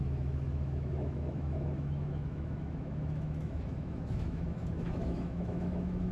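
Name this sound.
bus engine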